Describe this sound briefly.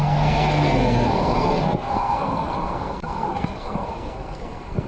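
Fixed-gear bike riding on a paved street: wind on the microphone and road rumble, with small knocks and rattles.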